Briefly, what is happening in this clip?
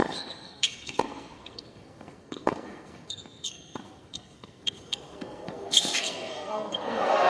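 Tennis rally on a hard court.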